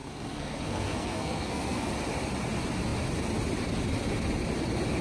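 Surf on a sandy beach: a steady rush of breaking and washing waves, fading in over the first second.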